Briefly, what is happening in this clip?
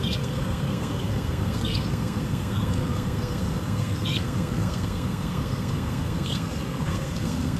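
Hummingbirds chipping around nectar feeders.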